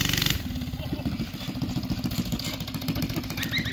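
Mini bike's small single-cylinder engine running, loud and revved for the first half second, then pulling along at a steadier speed.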